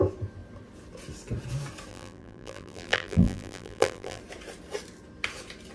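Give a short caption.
Hands handling small objects at a desk: scattered light clicks, taps and rustling.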